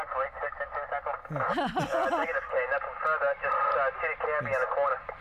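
A voice heard through a narrow, telephone- or radio-like filter, thin with no low end, talking throughout.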